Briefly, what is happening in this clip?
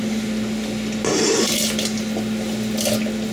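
Diced chayote and green squash tipped from a plate into a pot of broth.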